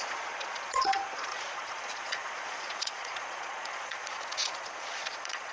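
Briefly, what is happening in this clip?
Fishing tackle being handled: scattered light clicks and ticks.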